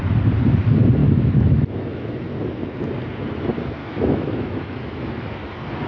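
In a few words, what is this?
traffic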